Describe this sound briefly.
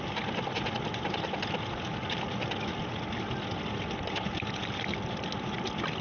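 Water trickling and running steadily, with small splashes and ticks throughout.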